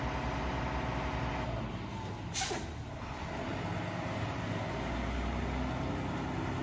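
Mack LEU garbage truck's engine running as the truck pulls away, with a short air-brake hiss about two seconds in. The engine rumble grows louder about five seconds in as the truck moves off.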